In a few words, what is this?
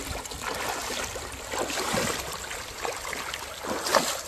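water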